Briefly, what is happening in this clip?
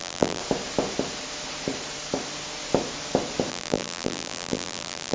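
Marker writing on a whiteboard.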